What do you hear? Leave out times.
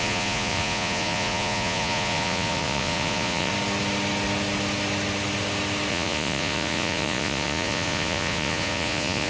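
Steady hum with an even fan hiss from the climate-control unit of an enclosed Ferris wheel cabin.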